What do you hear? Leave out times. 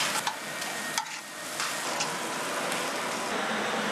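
Food sizzling in a large cast-iron pot lid while it is stirred and scraped with a metal utensil.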